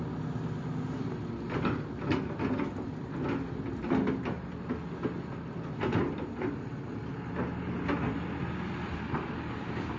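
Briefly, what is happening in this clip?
Kato crawler excavator's diesel engine running steadily under digging load.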